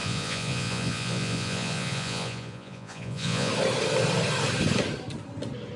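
Steel trowel scraping and spreading tile adhesive mortar on a concrete floor, over a steady mechanical hum. The sound dips briefly about halfway through, then comes back louder for a couple of seconds.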